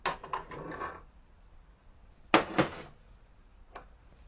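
Steel press plate and a large steel socket being handled on a shop press over a guide wheel: a clatter of metal knocks in the first second, then two sharp metal clanks close together just past halfway, and a light click with a short ring near the end.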